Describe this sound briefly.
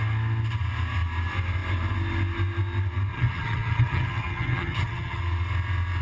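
SEAT Leon Supercopa race car's turbocharged four-cylinder engine under racing load, heard from inside the cabin. It is a steady, loud, low drone, with the revs rising and falling through the gears.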